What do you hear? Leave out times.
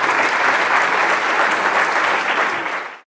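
Audience applauding steadily.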